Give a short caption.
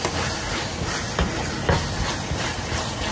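Minced beef and diced tomato sizzling in a frying pan while a wooden spatula stirs and scrapes through it.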